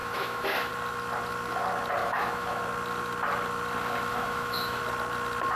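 A handful of sharp, irregularly spaced clicks as the control knob on a gas water heater's gas valve is turned and pressed, over a steady faint hum.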